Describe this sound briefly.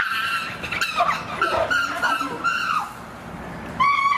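Chimpanzees giving a run of loud, high-pitched calls, several in quick succession.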